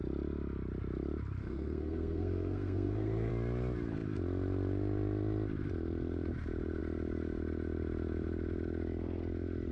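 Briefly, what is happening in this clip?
SSR pit bike's single-cylinder four-stroke engine running as it is ridden, its pitch climbing a few times early on as the throttle opens.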